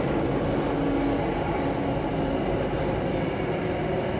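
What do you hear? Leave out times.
Alstom Metropolis C830C metro train running, heard from inside the car by the doors.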